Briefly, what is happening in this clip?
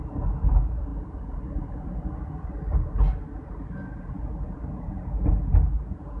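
A car being driven along a road, heard from inside the cabin: a steady low engine and tyre rumble with a few louder low thumps.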